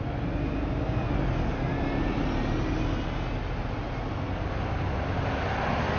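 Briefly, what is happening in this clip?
Diesel buses and traffic passing close on a city street.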